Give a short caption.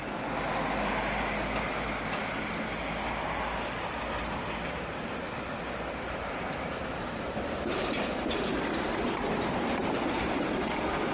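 ČKD Tatra trams running on the tracks.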